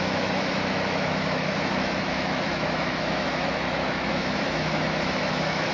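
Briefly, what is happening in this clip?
Small engine of a hose-fed power sprayer running steadily at a constant speed, with the hiss of the spray.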